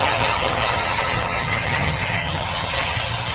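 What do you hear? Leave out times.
Battery-powered remote-control toy locomotive running on plastic track: a steady motor whir with its wheels rattling and clicking over the track.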